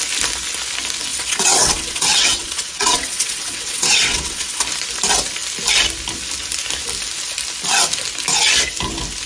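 Vegetables and scrambled egg stir-frying in hot oil in a metal kadai: a steady sizzle, with a metal spatula scraping and tossing against the pan about once a second.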